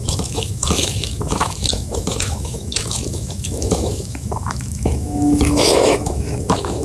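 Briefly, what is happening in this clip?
Close-miked chewing of a mouthful of rice and fish curry, with frequent small wet mouth clicks and lip smacks.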